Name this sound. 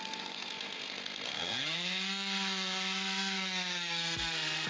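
chainsaw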